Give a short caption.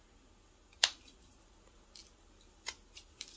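Carving knife cutting small chips from a wooden doll blank: faint, sharp snaps and clicks, scattered and irregular.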